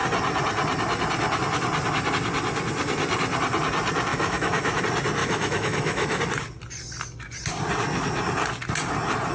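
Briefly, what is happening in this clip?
Handheld butane torch running with a steady fluttering flame hiss, heating the wet epoxy on a resin cutting board so it flows.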